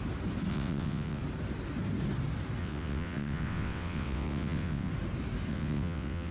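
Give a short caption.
Double-stack container freight train rolling past: a steady rumble of steel wheels on rail.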